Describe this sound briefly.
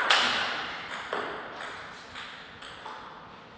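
Table tennis ball clicking back and forth off the rackets and the table in a series of rallies, with short pauses between points. Each sharp hit echoes briefly, as in a large hall.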